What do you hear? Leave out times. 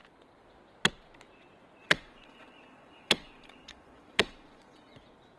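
Homemade collared axe chopping branches off a fallen tree trunk.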